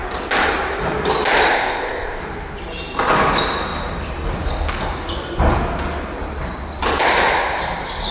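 Squash rally: the ball struck by rackets and smacking the front and side walls, about half a dozen sharp hits a second or two apart, with short squeaks of shoes on the wooden court floor.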